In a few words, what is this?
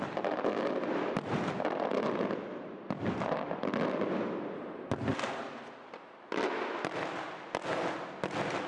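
fireworks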